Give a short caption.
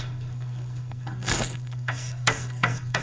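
Chalk writing on a blackboard: a run of short, irregular taps and scratches as symbols are written, over a steady low hum.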